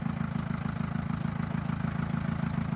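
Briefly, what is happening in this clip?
1962 Fordson Super Major tractor's four-cylinder diesel engine running steadily while the tractor is driven, a low, rapid pulse of firing strokes.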